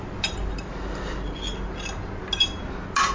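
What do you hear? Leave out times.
Ceramic bowls and a plate knocking and clinking on a table, with metal spoons clinking and scraping against the ceramic as instant fried noodles are tipped out of bowls onto one plate.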